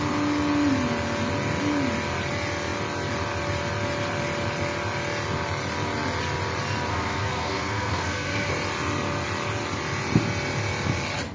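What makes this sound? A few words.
grooming tool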